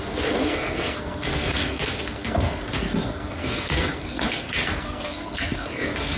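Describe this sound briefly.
Eating by hand: fingers squishing and mixing curry-soaked rice on metal platters, with chewing and lip smacks, heard as irregular short wet clicks and smacks.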